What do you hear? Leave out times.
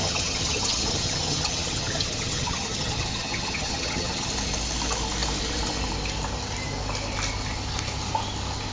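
Water splashing and trickling steadily into a reef aquarium sump from the drain pipe, over the low steady hum of the Bubble King Mini 200 protein skimmer's pump.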